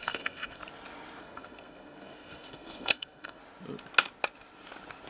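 Handling noise as the camera is repositioned: a few small clicks near the start, then sharper clicks and knocks about three and four seconds in.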